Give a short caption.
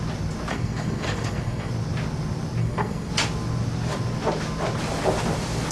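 Irregular metallic clicks and clanks of a hand wrench working a bolt on a motorcycle's engine mount and frame.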